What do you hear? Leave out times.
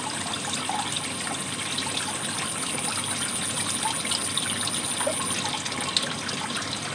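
Aquarium water trickling steadily, as from a filter return, with a thin high-pitched whine that comes and goes a few times.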